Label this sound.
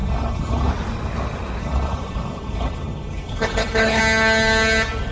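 horn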